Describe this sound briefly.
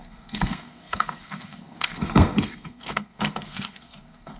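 Plastic push-pin fasteners and a plastic snowmobile skid plate handled by hand as the pins are fitted: scattered clicks and knocks with light rustling between.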